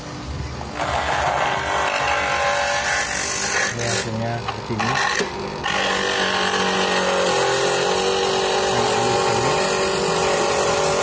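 Electric coconut grater running, its motor-driven toothed drum grating coconut flesh: a steady motor whine under a grinding rasp that gets louder about half a second in, with brief dips between about three and a half and five and a half seconds in.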